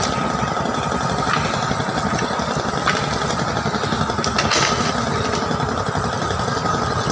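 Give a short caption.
Boat engine running steadily.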